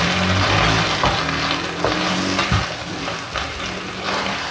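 Chickpeas in ketchup sauce sizzling in a frying pan, the splash of water cooking off, while a spatula stirs them with light scrapes against the pan.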